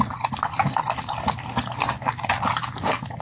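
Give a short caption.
A dog eating soft, wet food from a bowl.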